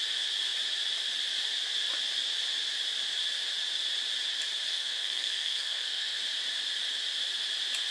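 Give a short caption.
A steady high-pitched drone at two constant pitches, unchanging throughout, of the insect-chorus kind.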